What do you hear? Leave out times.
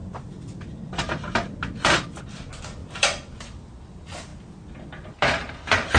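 Metal clanks, knocks and rattles of a QuikRStuff Mach 2 hitch-mounted bike rack being slid into the trailer hitch receiver and handled.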